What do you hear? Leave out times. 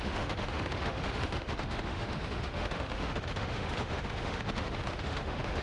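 Freefall wind rushing over a jumper's body-worn camera microphone: a loud, steady blast of buffeting air.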